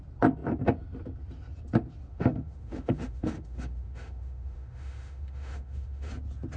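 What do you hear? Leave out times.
Hand work on a truck's oil-pan drain adapter: rubbing and handling of the parts with scattered sharp clicks and knocks over a steady low hum.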